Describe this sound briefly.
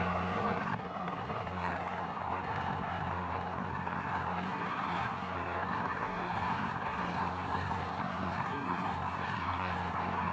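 Light mustering helicopter flying low, its rotor and engine giving a steady drone with a deep hum underneath.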